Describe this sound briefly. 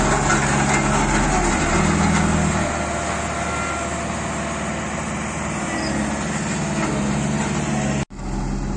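Heavy road-building machinery with diesel engines running steadily.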